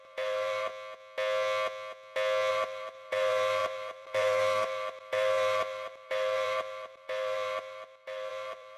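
Federal Signal Thunderbolt outdoor warning siren sounding the pulse signal: a steady tone switched on and off about once a second. It grows louder toward the middle and fades again as the rotating horn sweeps past.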